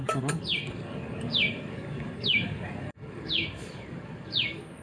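A small bird calling again and again: five short, falling chirps about a second apart. Near the start, a few light metal clinks as a stainless-steel tiffin box lid is pried open with a knife.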